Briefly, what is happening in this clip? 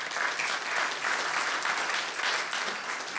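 Audience applauding.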